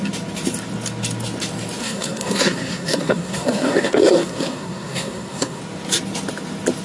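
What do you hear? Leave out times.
Small clicks, taps and clatters of tools and small phone parts being handled on a silicone repair mat while a Samsung Galaxy A12 is taken apart, with a few louder knocks spread through it, over a faint steady low hum.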